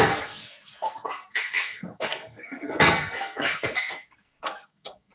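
Irregular knocks and rustles, with two louder bursts about half a second and three seconds in.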